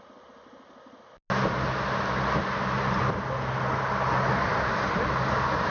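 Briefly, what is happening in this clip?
Outboard motor of a small motorboat running at speed, with the rush of its wake through the water.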